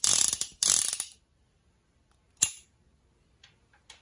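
Cimarron Thunderer single-action revolver being worked by hand: two quick bursts of metallic clicking in the first second and a half, then a single sharp click about two and a half seconds in and a few faint ticks.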